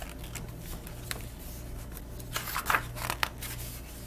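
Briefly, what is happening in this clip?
Handling noise from a hardcover picture book as it is lowered and a page is turned.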